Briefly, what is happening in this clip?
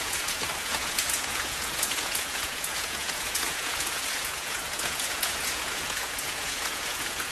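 Steady rain falling: an even hiss with many separate drops ticking through it.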